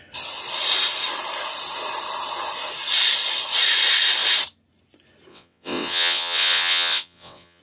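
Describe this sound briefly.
Airbrush spraying primer in short bursts: a steady hiss of air and paint from the nozzle that starts and stops as the trigger is pressed and released.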